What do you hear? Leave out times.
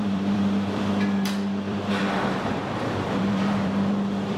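Steady mechanical hum under a rushing noise.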